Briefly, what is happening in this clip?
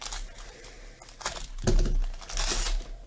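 A plastic trading-card pack wrapper is torn open and crinkled in several rustling bursts.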